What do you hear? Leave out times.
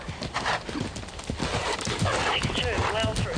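Hoofbeats of an event horse galloping on turf toward and over a cross-country log fence.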